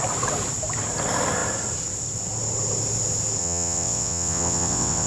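Insects singing in one steady, high-pitched drone.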